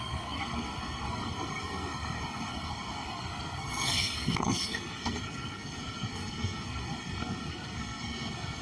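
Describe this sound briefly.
Outdoor street ambience: a steady wash of traffic noise and distant voices.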